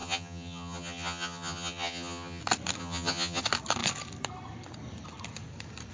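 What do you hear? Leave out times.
Shattered glass screen protector crackling and snapping as a thin metal tool scrapes and pries under it to peel it off the phone screen, in several short clusters of sharp clicks.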